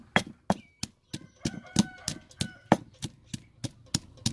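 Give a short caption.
Pestle pounding garlic cloves and red chilli in a stone mortar.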